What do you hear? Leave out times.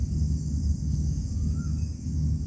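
Steady high-pitched drone of an insect chorus over a low rumble that pulses on and off.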